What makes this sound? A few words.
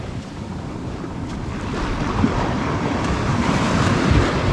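ocean waves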